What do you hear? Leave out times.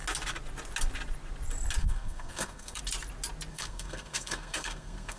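A piece of sheet-metal flashing is flipped over and set onto a sheet-metal brake, with light metallic rattling and many small clicks as it is slid into place and measured.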